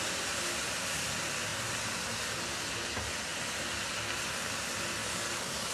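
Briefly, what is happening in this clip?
Flowering garlic chives sizzling in a hot nonstick wok as they are stir-fried, a steady hiss of steam and frying from the juice at the bottom of the pan, with a couple of light spatula ticks.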